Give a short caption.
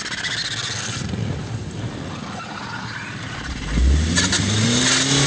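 Suzuki Grand Vitara engine revving as the SUV drives out through deep snow after being stuck on its underbody, with a hiss of snow over the revs.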